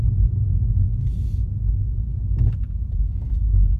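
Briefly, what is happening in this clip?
Low road and tyre rumble inside a Tesla's cabin as it drives slowly, with scattered knocks and thumps.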